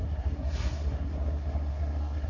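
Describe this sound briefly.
BNSF diesel freight locomotive passing close with a steady deep engine rumble.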